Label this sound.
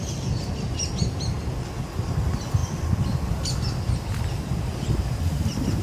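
birds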